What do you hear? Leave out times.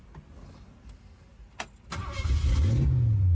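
1965 Ford Mustang's 289 V8 with Flowmaster dual exhaust starting.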